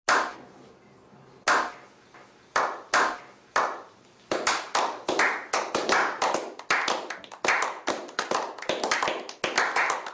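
Hand clapping: a few single claps spaced about a second apart, then quicker, steady clapping at about four claps a second.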